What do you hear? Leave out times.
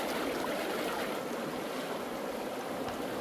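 Shallow stream water trickling and running over stones, shifting in level several times.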